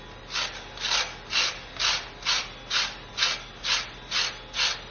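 Orange peel being zested on a stainless steel box grater: about ten rasping strokes across the metal teeth, roughly two a second, stopping near the end.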